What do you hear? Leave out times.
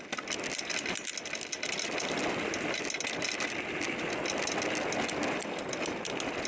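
Mountain bike riding over a dirt trail, picked up by a seatpost-mounted camera: steady noise of the knobby rear tyre rolling over dirt and leaves, with constant rattles and clicks from the bike over bumps.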